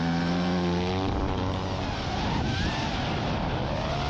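Motocross bike engine held at steady revs for about a second, then dropping into rougher, uneven running with its pitch wavering up and down.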